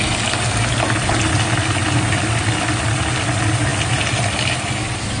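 Gas-fired Burnham steam boiler running with a steady low hum, still firing while its water is drained down to test that the low-water cutoff shuts the burner off.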